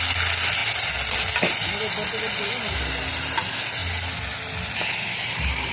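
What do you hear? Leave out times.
Marinated chicken wings sizzling in a large metal wok as they are stirred with a metal ladle.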